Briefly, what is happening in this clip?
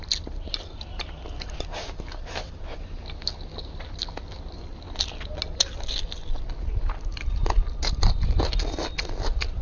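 Close-miked eating sounds of a person chewing pork ribs and leafy greens: a steady run of small wet clicks and crunches, busier in a few stretches.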